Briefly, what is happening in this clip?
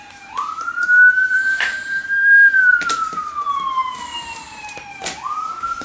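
An emergency-vehicle siren wailing.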